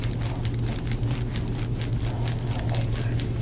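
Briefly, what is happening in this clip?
Handheld double-ball (peanut) massage roller on a metal rod being rolled over clothing: rapid, irregular small crackling clicks and fabric rustle over a steady low hum.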